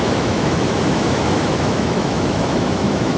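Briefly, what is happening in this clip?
Ocean surf breaking and washing up a sandy beach.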